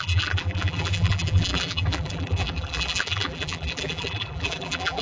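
Lug nuts being taken off a car wheel with a hand lug wrench: many quick metallic clicks, scrapes and rattles of the wrench on the nuts and the nuts turning on the studs, over a steady low hum.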